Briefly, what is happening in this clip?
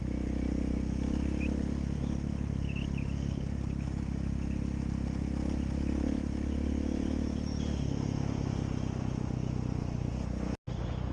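KTM 690 Enduro R's single-cylinder four-stroke engine running steadily while the bike is ridden along a gravel road.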